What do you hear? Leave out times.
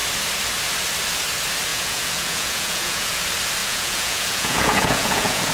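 Thunder rumbling over steady rain in a heavy thunderstorm.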